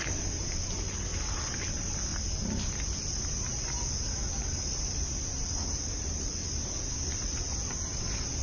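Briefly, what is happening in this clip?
A chorus of insects shrilling steadily, a continuous high-pitched drone in two close pitches, with a faint low rumble underneath.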